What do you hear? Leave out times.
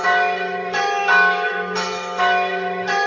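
Church bells tolling a death knell (glas). The great bell swings and strikes while the two smaller bells are struck in alternation.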